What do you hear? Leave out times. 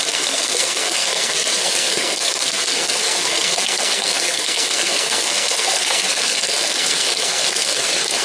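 Small mountain brook trickling and splashing over a low step between rocks.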